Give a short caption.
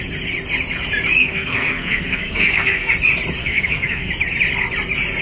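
A flock of young broiler chickens peeping together in a continuous chorus of many overlapping high chirps.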